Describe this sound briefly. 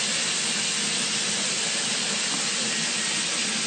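A steady, even hiss from a running wood-fired monotube steam boiler rig.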